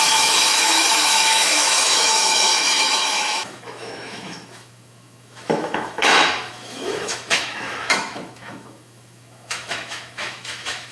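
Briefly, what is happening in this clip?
Table saw running, its blade cutting a kerf through a melamine-faced particle board sled base.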